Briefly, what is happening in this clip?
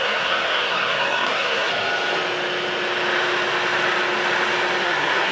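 Milling machine spindle running with a 3/4-inch end mill plunging into a metal plate, opening a drilled hole out to size.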